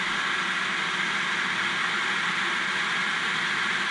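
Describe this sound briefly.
Everbilt 1/2 HP shallow-well jet pump running steadily as it pumps water into its 6-gallon pressure tank.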